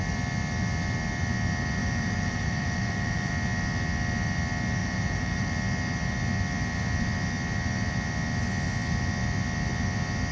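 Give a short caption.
Two EMD diesel locomotives, an SD40E and an SD60E, running light engine past at close range: a steady diesel engine drone with low rumble and a few held tones that waver as the units go by mid-way.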